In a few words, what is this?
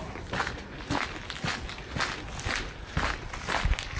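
footsteps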